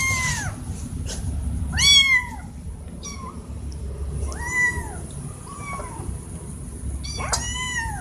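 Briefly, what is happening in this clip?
Kittens meowing over and over in short, high calls that rise and fall in pitch.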